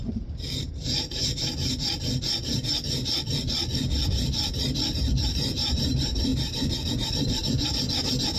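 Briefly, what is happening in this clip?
Steel scrub plane iron being rubbed back and forth on an oilstone to hone its cambered bevel.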